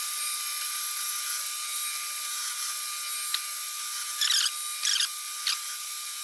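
Metal lathe running with a 3/16-inch pilot drill in the tailstock chuck boring into a metal bar, a steady thin whine and hiss with no low end. In the second half come a few short, squeaky scraping sounds from the drill cutting.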